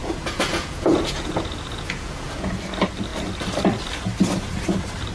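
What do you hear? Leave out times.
A Torx driver works the bolts on a Cadillac STS trunk latch actuator as the latch is worked free of the trunk lid: scattered clicks, taps and small knocks of metal and plastic.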